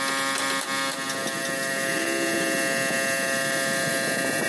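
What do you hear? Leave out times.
Paint spray gun hissing over a steady mechanical hum with rapid ticking.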